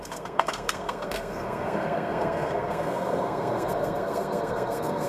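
A few sharp clicks of handling, then about a second and a half in a bench blower comes on and runs with a steady rushing noise.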